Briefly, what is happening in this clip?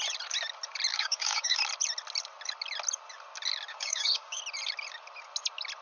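Sped-up kitchen audio: voices and bowl-and-spoon sounds turned into rapid, high-pitched squeaky chirps and clicks, with no low tones at all.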